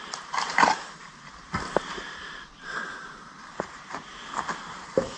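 Footsteps over loose old boards and rotted wood debris: scattered crunches, cracks and knocks of wood underfoot.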